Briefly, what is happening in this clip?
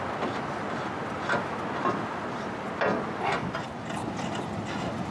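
Scattered sharp metal clicks and clinks, about a dozen at irregular intervals, as brake pad hardware and pads are fitted onto the caliper bracket behind a new front disc rotor.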